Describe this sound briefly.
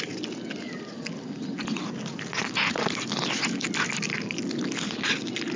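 Cats chewing and eating cooked carp close to a microphone clipped to their plastic bowl: irregular wet smacks, licks and small crunches.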